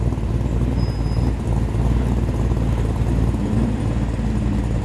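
Classic Holden cars' engines idling and running slowly past in a queue, a steady low rumble with no revving.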